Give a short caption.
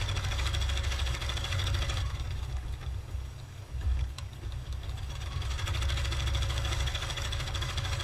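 Bernina embroidery machine running steadily, its red cutwork needle punching through the fabric along the cutting line while the hoop moves.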